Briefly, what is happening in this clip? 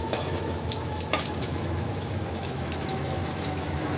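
Crushed garlic and nigella seeds frying in mustard oil in an iron wok, the sizzle growing steadily louder.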